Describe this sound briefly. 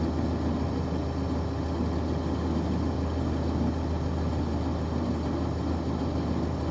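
A 1999 NovaBus RTS transit bus with a Cummins ISC inline-six diesel, heard from on board, its engine running steadily with an even low drone.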